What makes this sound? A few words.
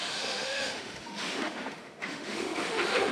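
RC car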